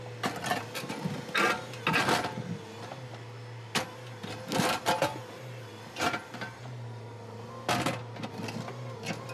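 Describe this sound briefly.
Mini excavator's engine running steadily with a hydraulic whine, while its steel bucket clanks and scrapes against a split boulder in repeated bursts.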